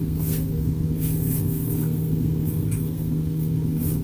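Steady low hum in a semi-truck cab, with a few faint, brief hissy noises over it.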